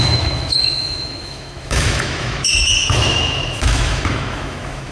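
A nohejbal ball being kicked and bouncing on a wooden sports-hall floor: about eight sharp knocks, irregularly spaced, each echoing in the large hall. Two long high-pitched squeaks ride over them, one at the start and one past the middle.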